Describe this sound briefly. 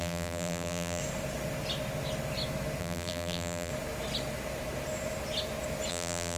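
Small songbirds chirping: short, high chirps scattered throughout.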